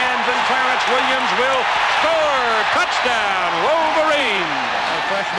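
A man's voice speaking excitedly, with wide swoops of pitch, over the steady noise of a stadium crowd, as heard on a television football broadcast.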